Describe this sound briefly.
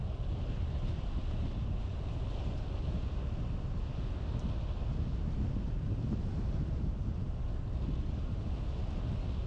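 Wind buffeting the microphone: a steady low rumble.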